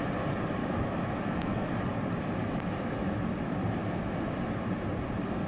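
Steady, even rushing roar of the American Falls at Niagara, a heavy waterfall plunging into its mist.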